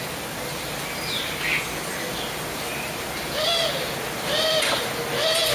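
Common starlings calling: a few thin falling whistles, then three harsh rising-and-falling calls about a second apart in the second half.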